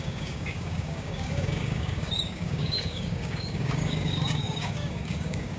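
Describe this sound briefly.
Outdoor street noise around a crowd on foot: scattered voices over a steady low rumble of traffic.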